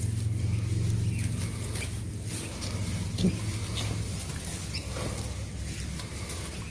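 Doberman puppies play fighting in grass, giving faint scuffling and rustling with a few small clicks. There is a short puppy vocalization near the end.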